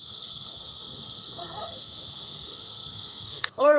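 A steady, high-pitched chorus of insects drones without a break, then cuts off abruptly near the end.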